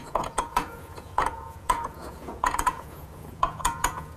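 Hand socket wrench tightening the clutch spring bolts on a clutch pressure plate: sharp metallic clicks with a short ring, coming irregularly a few times a second.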